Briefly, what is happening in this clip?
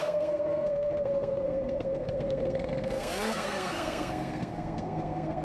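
Off-road motorcycle engines revving hard over a steady high drone.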